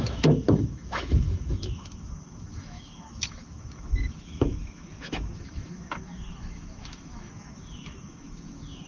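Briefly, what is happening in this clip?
Steady high-pitched drone of insects.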